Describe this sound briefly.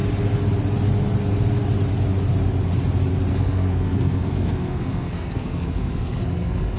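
Shuttle vehicle's engine running steadily, heard from inside the cab while it drives along a narrow mountain road, with tyre and road noise beneath.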